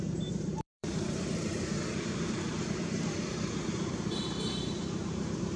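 Steady low drone of a running engine, with a brief dropout about half a second in.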